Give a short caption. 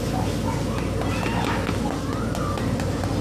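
Spatula knocking and scraping on a frying pan while a pancake is worked in it.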